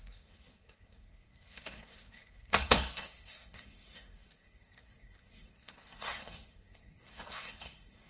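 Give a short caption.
Crisp paper banknotes rustling, flicking and crinkling as they are gathered and counted by hand. The sound comes in short irregular bursts, with a few louder rustles at several points.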